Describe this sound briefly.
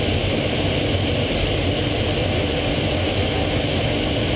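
Steady aircraft engine and airflow noise heard inside the cockpit of a small military trainer in flight, loud and unchanging throughout.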